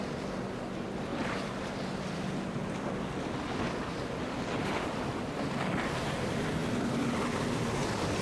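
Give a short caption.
Outboard-powered motorboats running through choppy water.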